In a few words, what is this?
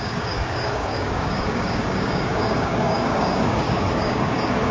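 cricket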